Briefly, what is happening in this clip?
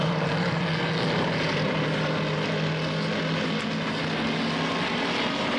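A pack of hobby stock race car engines running at speed around an oval.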